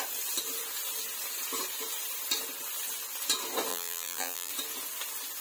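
Sliced radish and onion frying in hot oil in a metal kadhai: a steady sizzle, with a metal spatula scraping and clicking against the pan as the pieces are stirred. The sound cuts out for a moment near the end.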